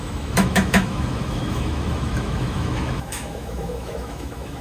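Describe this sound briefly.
Restaurant kitchen at work.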